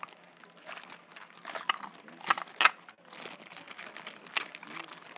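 Small hard objects clicking and knocking irregularly as they are handled and sorted by hand, with two sharper clacks about two and two and a half seconds in.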